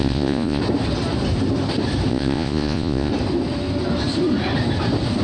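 Shinano Railway 115 series electric train running, heard from inside the car: a steady rumble of wheels and running gear on the rails.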